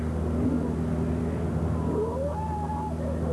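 Steady low hum of a tour boat's motor, with a few brief wavering higher calls over it in the middle.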